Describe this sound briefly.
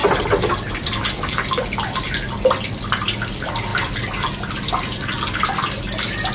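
Tap water running steadily into a plastic basin of water.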